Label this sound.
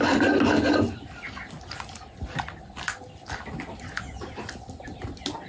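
metate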